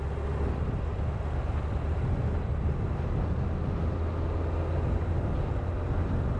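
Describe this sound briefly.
Car driving along a road: a steady low rumble of engine and tyres with wind buffeting the camera's microphone.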